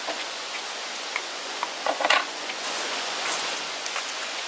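Steady sizzling hiss from the hot oil of a Fry Daddy deep fryer and the freshly fried Cornish hen, with a few light clicks as the bird is handled on a plate.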